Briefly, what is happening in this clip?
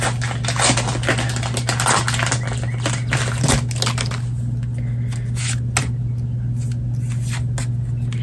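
Foil wrapper of a Pokémon trading card booster pack being torn open and crinkled by hand.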